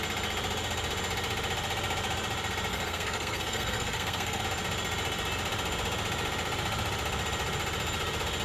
Jianshanpu Rd., Yingge Dist., New Taipei City - Construction Sound
Construction Sound
Zoom H4n XY+Rode NT4